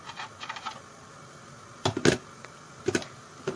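A few light clicks and knocks: a close pair about two-thirds of the way through, then two single ones near the end, over faint room tone.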